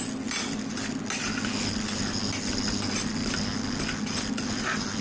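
Steel ladle stirring cumin seeds frying in butter in an aluminium pan, with irregular clinks and scrapes of metal on metal. A steady low hum runs underneath, the induction cooktop running.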